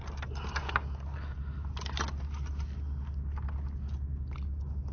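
Handling noise on a kayak: scattered clicks, rattles and scrapes, the sharpest about one and two seconds in, over a steady low rumble.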